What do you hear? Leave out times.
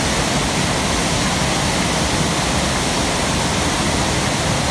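Steady, loud rush of a large waterfall plunging into a mist-filled gorge.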